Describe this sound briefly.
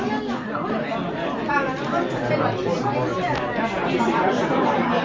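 Crowd chatter: many people talking at once in a room, overlapping voices with no single speaker standing out.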